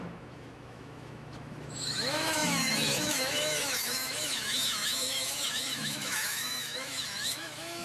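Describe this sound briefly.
Milwaukee cordless die grinder spinning a small wire wheel against the steel bracket, cleaning it for welding; its whine wavers in pitch as the wheel loads on the metal.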